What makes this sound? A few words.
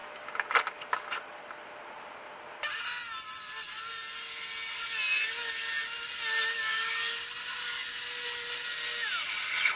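circular saw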